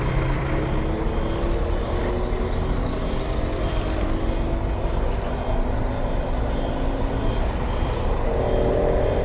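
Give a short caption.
Heavy truck engine running, its speed rising slowly.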